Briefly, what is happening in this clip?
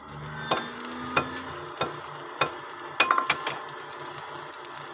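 Electric arc welding on steel boat plating: a steady crackle with frequent sharp ticks and pops.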